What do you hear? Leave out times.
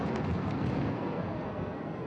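Many demolition charges bringing down an elevated road viaduct, firing in quick succession as a dense crackle.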